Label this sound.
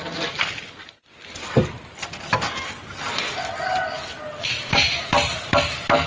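hammer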